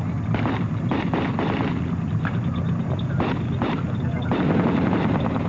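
Steady low engine rumble of a military vehicle, with a string of irregular gunfire shots and bangs over it.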